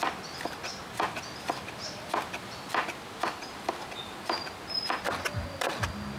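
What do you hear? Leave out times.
Cleaver slicing a red bell pepper into strips on a plastic cutting board.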